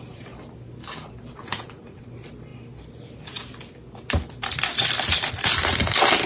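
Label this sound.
card pack wrapper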